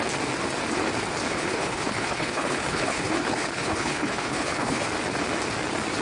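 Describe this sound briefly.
Steady monsoon-season rain falling, an even, constant hiss of drops.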